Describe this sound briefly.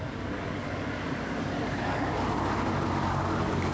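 A motor vehicle passing by.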